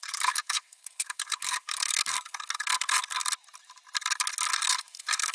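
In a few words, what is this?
electric planer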